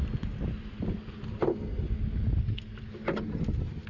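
Wind buffeting the microphone aboard a small boat at sea, with two sharp knocks about a second and a half and three seconds in.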